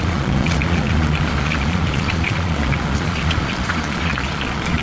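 Heavy rain falling steadily, with many separate drops tapping close by and a low rumble underneath.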